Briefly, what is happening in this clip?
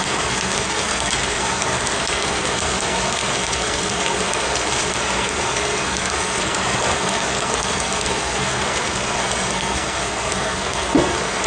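Fish fillets cooking on foil over a wire grill rack: a steady rushing hiss with faint crackling and ticking.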